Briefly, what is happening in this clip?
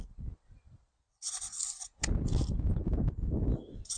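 Wind buffeting the microphone in irregular gusts.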